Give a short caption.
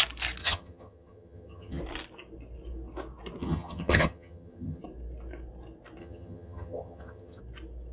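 A person chewing crispy breaded Chick-fil-A chicken nuggets close to the microphone.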